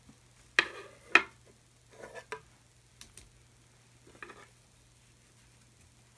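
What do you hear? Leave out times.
A wooden embroidery hoop and fabric being handled on a desk.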